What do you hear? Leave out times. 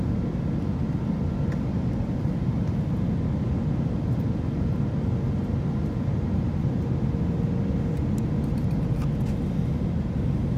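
Steady engine and airflow noise inside the cabin of an Airbus A321-200 airliner on its descent, heard from a seat over the wing.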